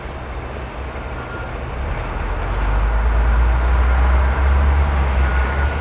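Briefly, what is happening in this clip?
Low, steady engine rumble of a DB Class 218 diesel locomotive.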